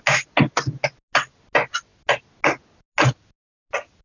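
Chalk writing on a blackboard: a dozen or so short, faint taps and scrapes at an uneven pace as letters are written out.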